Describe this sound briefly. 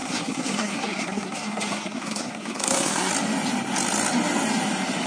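Mahindra 575 DI tractor's four-cylinder diesel engine running steadily as the tractor pulls a tipper trolley with its bed raised, dumping a load of soil.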